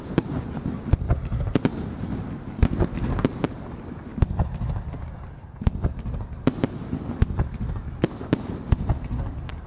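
Fireworks display: aerial shells launching and bursting in quick, irregular succession, a string of sharp bangs, often several a second, over a continuous low rumble of echoing reports.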